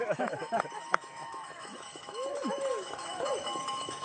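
Several people laughing and whooping in short bursts, with two sharp clicks about a second in.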